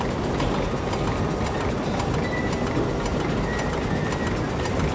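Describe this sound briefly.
1929 Sentinel DG8 steam waggon's underfloor steam engine running steadily, with escaping steam hissing around it.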